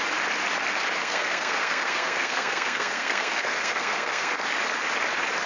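Large audience applauding, a steady, even clapping that holds throughout.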